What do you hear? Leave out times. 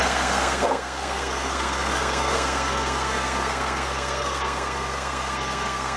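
Compact tractor's diesel engine running steadily as it drives through deep snow.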